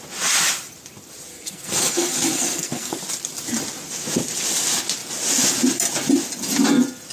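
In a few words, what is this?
handling noise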